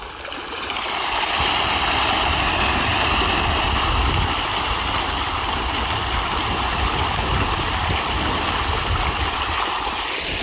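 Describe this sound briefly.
Steady rushing, splashing water with an intermittent low rumble.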